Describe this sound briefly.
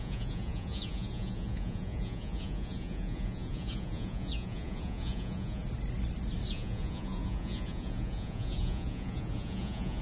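Open-air ambience: many short bird chirps scattered throughout, over a steady low rumble of wind on the microphone and a constant high-pitched hiss.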